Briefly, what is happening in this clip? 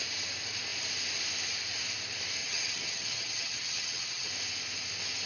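A homemade potassium nitrate and sugar smoke bomb burning in a small tube, giving a steady hiss as it pours out thick white smoke.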